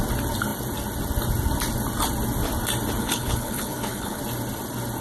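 A person chewing food, with a few sharp wet mouth clicks in the middle, over a faint steady low hum.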